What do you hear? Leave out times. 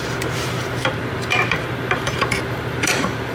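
Scattered metallic clinks and knocks of a pry bar and tools against engine parts, in two clusters.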